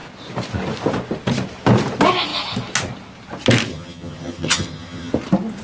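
Mahjong tiles clicking and clacking on a tabletop in irregular knocks during play. A bag rustles briefly about two seconds in.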